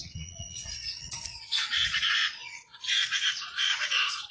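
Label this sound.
parakeet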